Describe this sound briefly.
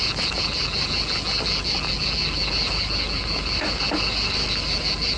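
Crickets chirping in a steady, fast-pulsing night chorus.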